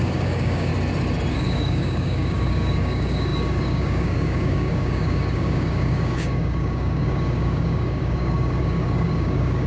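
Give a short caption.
Metra EMD F40-series diesel locomotive running close by at the station platform, a loud, steady engine drone.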